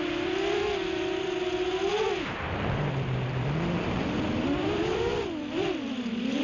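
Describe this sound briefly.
Six-inch FPV quadcopter's brushless motors (2407 1850KV on 6S) whining, the pitch wavering with throttle.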